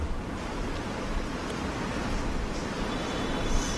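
Steady hiss with a low rumble: background noise of the recording, with no voice or distinct event in it.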